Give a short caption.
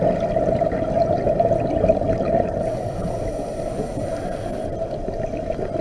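Scuba diver breathing through a regulator, heard underwater.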